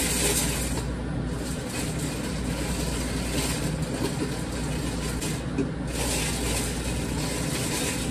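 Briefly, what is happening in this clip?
Hand-cranked stovetop popcorn popper turning in a steel pot on an electric coil burner.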